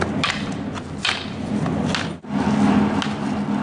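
Scattered light knocks and scuffs from two stick fighters moving about with their sticks on asphalt, over a steady low hum. The sound drops out for a moment just past halfway.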